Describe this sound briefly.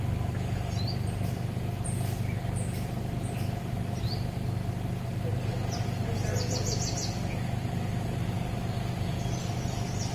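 Scattered short, high-pitched animal chirps over a steady low background hum.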